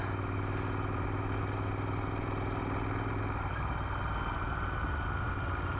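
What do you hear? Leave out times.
Motorcycle engine running steadily at low road speed, with a wash of road and wind noise.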